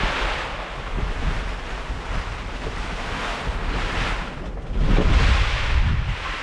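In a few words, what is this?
wind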